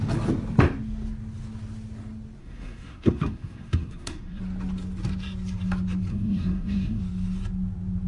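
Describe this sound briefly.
Loose wooden floorboard being handled and pried up.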